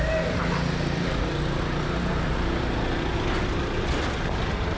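Street traffic, with a motor vehicle's engine running steadily as a low rumble.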